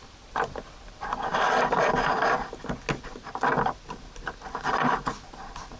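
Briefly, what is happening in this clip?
LEGO bricks being handled and pressed together: scattered sharp plastic clicks and rubbing.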